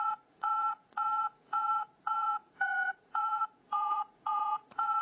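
A cellphone speaker plays a run of DTMF touch-tones into a landline handset's microphone, dialing the number 1-888-886-8778. The beeps are even, about two a second, each a short two-note tone. The pitch pair changes for the 6 and the two 7s near the end.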